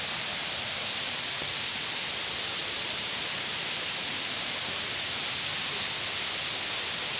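Waterfall rushing: a steady, even hiss of falling water that stays level throughout.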